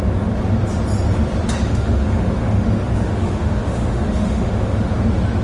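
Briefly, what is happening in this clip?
Steady low roar of a gas-fired glass furnace in a glassblowing workshop.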